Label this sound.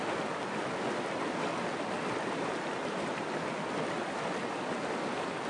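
stream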